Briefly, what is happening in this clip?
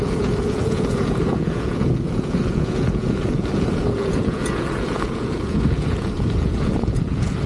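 Wind rushing over the microphone while riding a Begode Master electric unicycle, with the faint whine of its hub motor rising and falling in pitch as speed changes.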